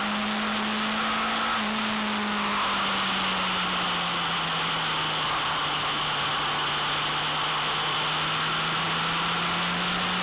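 Motorcycle engine running at road speed under a heavy rush of wind and road noise. Its steady hum steps up just after the start, dips about two and a half seconds in and sinks slowly over the next few seconds as the bike eases off.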